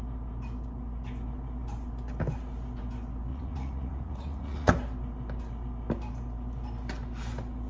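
A steady low hum with three short knocks or taps over it, the sharpest one about four and a half seconds in.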